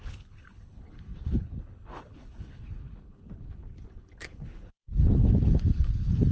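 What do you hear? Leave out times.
Gusty wind on the microphone and water lapping at a small boat trawling under an electric trolling motor.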